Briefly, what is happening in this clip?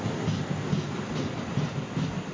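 Tobu 300 series electric train pulling out of the platform and running past, its wheels clattering rhythmically over the rail joints.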